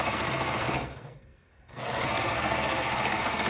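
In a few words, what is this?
sewing machine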